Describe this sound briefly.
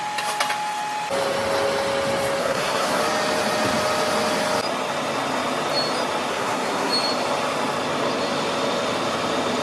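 Metalworking machinery running: a steady mechanical din with a thin whining tone that jumps to a new pitch several times.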